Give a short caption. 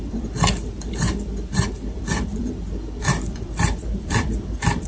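Paring knife cutting and peeling the skin off a thick aloe leaf on a wooden cutting board: a quiet, irregular run of sharp clicks and taps as the blade meets the leaf and the board.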